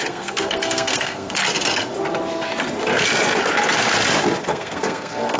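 Coins clicking as they are fed one by one into the coin slot of a 500-yen gacha capsule vending machine. About three seconds in, the machine's handle is turned, giving a louder, continuous rattle for about a second and a half.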